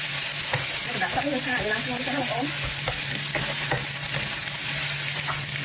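Sliced mushrooms sizzling in hot oil in a nonstick frying pan, stirred and tossed with a spatula that scrapes and taps against the pan several times.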